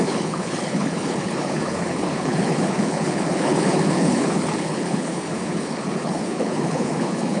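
Sea water lapping and sloshing against a kayak, with wind on the microphone: a steady rushing noise with no distinct strokes.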